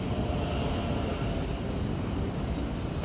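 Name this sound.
horn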